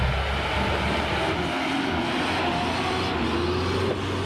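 Diesel engines running steadily at close range: a dump truck driving past through deep, rutted mud, with an excavator standing beside the track.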